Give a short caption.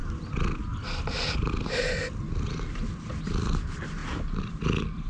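Stray brown tabby cat purring steadily while being stroked, its head close to the microphone.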